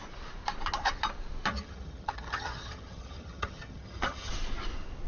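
Aluminum legs of a GSI Outdoors Macro folding camp table being folded against its slatted aluminum top: a series of sharp metallic clicks and knocks, some in quick clusters, with light rustling between them.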